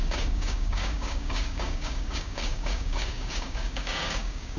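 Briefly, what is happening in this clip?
Paintbrush dabbing and stroking primer onto the bed canopy's molding.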